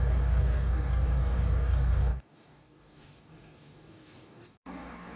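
Heavy dump truck engine sounds from spliced clips: a loud, low rumble that cuts off suddenly about two and a half seconds in, a quieter stretch, then a steady engine idling from about four and a half seconds in.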